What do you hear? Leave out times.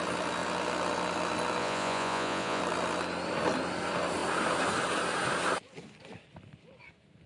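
A sledgehammer knocking a timber beam into its lap joint, about eight sharp blows.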